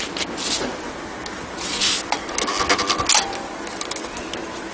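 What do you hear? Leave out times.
Singer Featherweight 221 sewing machine running in two bursts of stitching.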